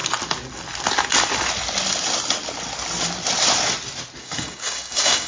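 Clear plastic wrapping crinkling and rustling as a wallet is unwrapped from it by hand, with one sharp snap about a second in.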